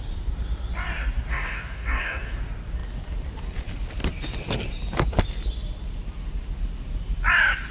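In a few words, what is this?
crow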